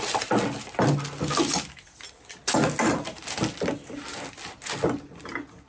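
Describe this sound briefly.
Steel bar clamps being unscrewed and lifted off wooden boards, giving an irregular run of metallic clicks, rattles and wooden knocks.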